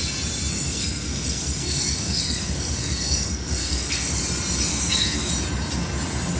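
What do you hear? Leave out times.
Double-stack container well cars rolling past: a steady rumble of steel wheels on rail.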